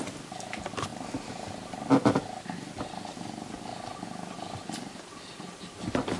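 Domestic calico cat purring steadily, with two brief louder noises, one about two seconds in and one near the end.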